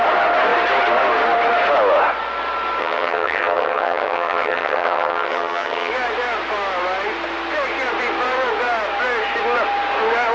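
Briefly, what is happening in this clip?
CB radio receiver playing distant stations: distorted, hard-to-make-out voices with steady whistling tones at several pitches running under them, the signal dipping briefly a few times.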